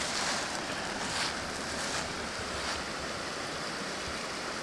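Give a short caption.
Small mountain creek rushing over rocks and spilling down low cascades: a steady rush of water.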